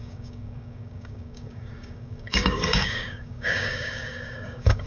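Sharp clicks and knocks of soldering tools being handled on a workbench during stained-glass soldering: a loud knock about halfway through, then a short hiss, then two more clicks near the end, over a faint steady hum.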